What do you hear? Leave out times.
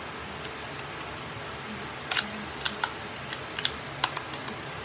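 Hands handling small objects and wrapping.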